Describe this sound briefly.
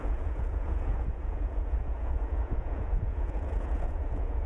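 Doublestack container train's well cars rolling past: a steady rumble and clatter of steel wheels on the rail, with no change through the stretch.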